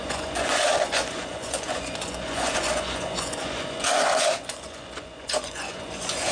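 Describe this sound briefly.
Close-miked crunching and chewing of mouthfuls of soft, powdery freezer frost grown with a humidifier. Crackly chewing runs throughout.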